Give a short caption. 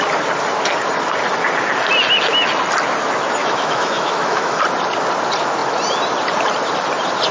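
Outdoor lakeside ambience.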